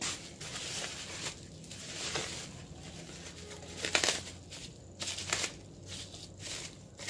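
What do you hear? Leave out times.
Packaging being handled: a cardboard box and a pink anti-static bubble-wrap bag crinkling and rustling in irregular crackles as a circuit board is unpacked.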